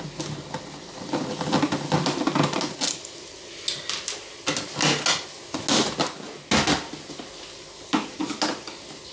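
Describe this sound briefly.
Hands and a screwdriver working on a stereo unit's plastic casing: irregular clicks, taps and knocks as screws are taken out and the case is shifted and pulled off its metal chassis.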